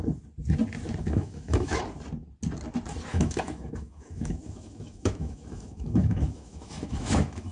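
Large cardboard box being handled and opened: irregular scuffing, rubbing and knocking of cardboard as the printed outer sleeve is shifted and slid.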